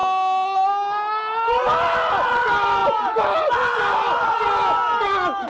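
One man's long drawn-out yell rising slightly in pitch, then about two seconds in several men screaming and cheering together over one another, celebrating a goal.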